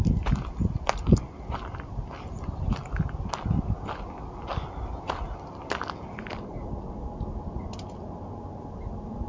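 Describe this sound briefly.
Footsteps, scuffs and irregular knocks of a person climbing off a ladder and walking across a gravel-covered flat roof, over a low rumble.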